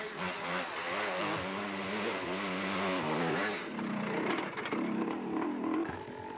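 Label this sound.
dirt bike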